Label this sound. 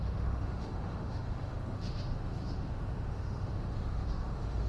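ambient noise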